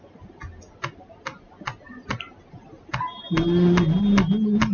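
Regular computer clicks, about two a second. From about three and a half seconds in, a louder low droning tone that wavers in pitch joins them, with a thin high whine above it.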